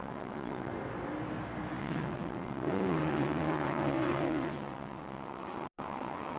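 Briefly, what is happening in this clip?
Irish Rail 201 class diesel-electric locomotive (EMD 12-710 engine) hauling a passenger train. First its train is heard moving away. After a break.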